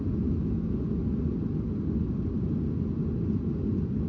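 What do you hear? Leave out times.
Cabin noise of a Boeing 737 MAX 8 with CFM LEAP-1B engines, heard from a window seat during landing: a steady deep rumble of engines and airflow that slowly eases off.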